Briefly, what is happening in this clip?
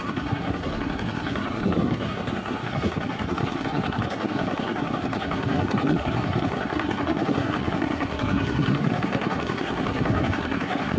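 Single-cylinder diesel engine of a two-wheel walking tractor (power tiller) chugging steadily as it works mud with cage wheels, with a few dull thumps.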